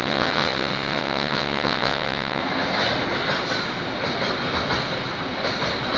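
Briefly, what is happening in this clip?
Container freight train's loaded flatcars rolling past at close range: a steady rumble and clatter of wheels over the rails, with a thin, steady high squeal from the wheels.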